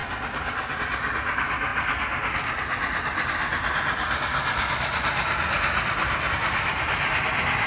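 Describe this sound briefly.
A train approaching along the line, its running noise growing steadily louder.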